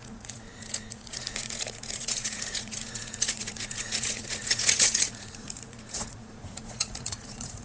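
Clear plastic bag crinkling and rustling as it is handled and pulled open, loudest about four and a half seconds in, then a few scattered small crinkles and clicks.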